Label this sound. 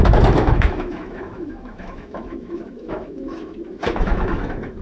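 pigeon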